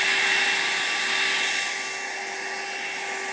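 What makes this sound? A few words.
hair dryer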